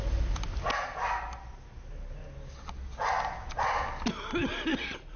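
A dog barking several times, with a few short rising-and-falling yelps about four to five seconds in.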